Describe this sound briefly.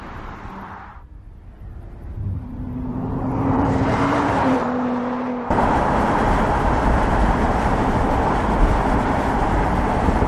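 Audi S5 Sportback's V6 engine on the move.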